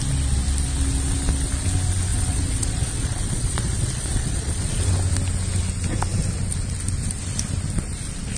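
Open wood fire burning under chestnuts roasting on a flat stone: a steady hiss with a few scattered sharp crackles.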